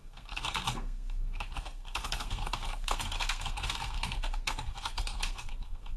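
Typing on a computer keyboard: quick runs of key clicks, sparse at first and then dense from about half a second in, as a search phrase is entered.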